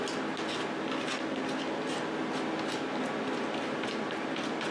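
Fingers pressing and rubbing the edges of a painting down onto a glue-coated board: faint, scattered small ticks and rubbing over a low steady hum.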